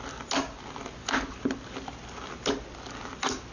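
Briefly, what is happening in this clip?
Clear glue slime being kneaded and pressed flat by hand.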